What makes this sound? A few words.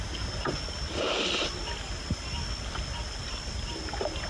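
boat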